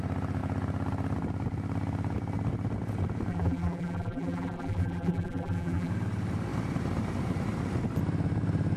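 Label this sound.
motorcycle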